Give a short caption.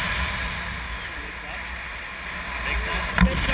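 Wind buffeting the microphone of a tandem paraglider in flight, a steady low rumble. Short wordless voice sounds that glide up and down come through it several times.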